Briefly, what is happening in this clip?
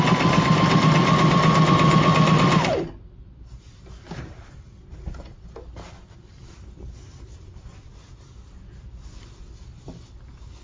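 Brother SM2700 sewing machine stitching at a steady speed, its motor whine running with rapid needle strokes.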